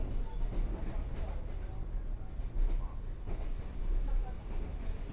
Jungli City, Taoyuan County - The Taiwan Railway
Commuter rail, Sony PCM D50 + Soundman OKM II